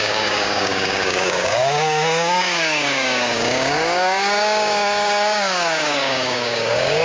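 Chainsaw engine revved up and down, its pitch rising and falling about three times between steadier idling.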